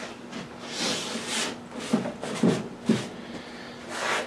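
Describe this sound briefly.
A cloth rubbing and wiping dust off a push mower's engine cover in short, irregular strokes, with a few light knocks of hands and parts being handled. A faint steady hum runs underneath.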